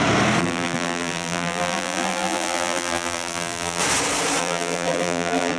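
Two drag-radial race cars launching and running at full throttle down a drag strip. Their loud engine note climbs in pitch, and the sound drops off sharply about five and a half seconds in.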